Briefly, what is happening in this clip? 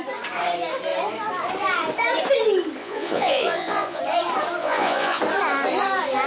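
Many young children talking at once in a classroom, a jumble of overlapping voices with no single speaker standing out.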